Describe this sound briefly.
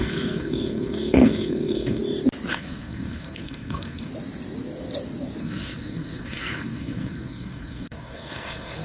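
Steady chirring of insects.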